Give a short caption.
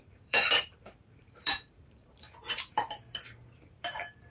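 A metal spoon clinking and scraping against ceramic plates and a soup bowl: a handful of short clinks.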